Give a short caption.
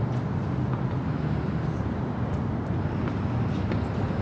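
Steady outdoor background noise with a low hum and a few faint, scattered clicks.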